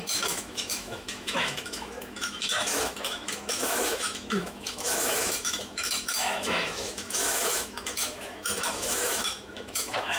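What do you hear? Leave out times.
Metal spoons clinking and scraping against small glass cups of corn soup, with repeated slurping of soup and noodles.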